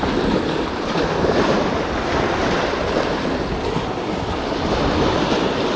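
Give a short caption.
Small waves breaking and washing in over rocks and sand.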